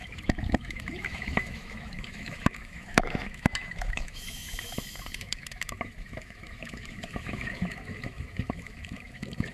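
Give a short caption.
Open-circuit scuba breathing heard underwater.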